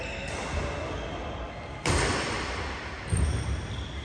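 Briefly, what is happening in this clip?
Badminton rally: rackets striking the shuttlecock in sharp cracks.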